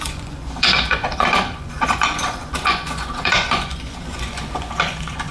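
Small irregular clicks and taps, roughly a second apart, of a metal bridge from another guitar being tried onto the bridge studs of a 1950s Gibson Les Paul Junior; the bridge does not fit the early-'50s studs.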